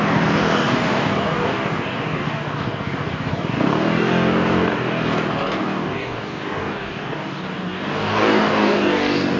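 Motor vehicle engines running by on the road, with one rising in pitch as it accelerates about four seconds in and another about eight and a half seconds in.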